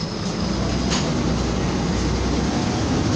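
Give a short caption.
Inside a LiAZ-5292.22 city bus under way.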